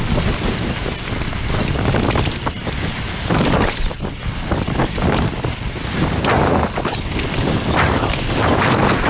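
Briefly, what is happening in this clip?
Wind buffeting a chest-mounted action camera's microphone over the rumble of a Trek Slash mountain bike's tyres rolling fast on a dirt trail. Frequent short knocks and rattles come through as the bike runs over bumps and roots.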